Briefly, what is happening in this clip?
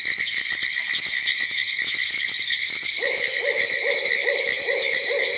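A steady high chirring.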